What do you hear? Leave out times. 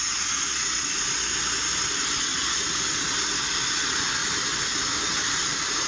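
Abrasive media blasting.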